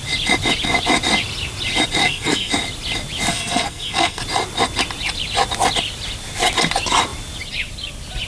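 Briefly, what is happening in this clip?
Birds chirping over an outdoor background, with many small knocks and clicks.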